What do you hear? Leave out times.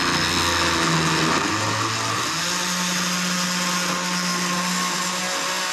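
Handheld power tool cutting a guide kerf into a wooden boat-hull plank.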